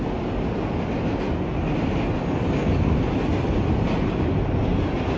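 Subway train running, heard from inside the car: a steady, deep rumble of the wheels on the track.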